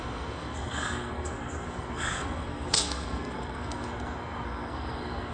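A golf iron swung at a ball on a grass lawn, striking it with one sharp click about two and a half seconds in. Two bird calls sound before it.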